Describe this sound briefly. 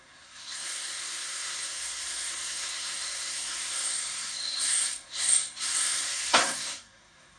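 Electric drill boring into a frame.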